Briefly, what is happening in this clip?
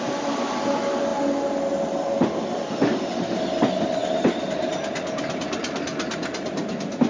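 Merseyrail Class 507/508 electric multiple unit running into the platform, getting louder as it comes alongside, with a steady hum.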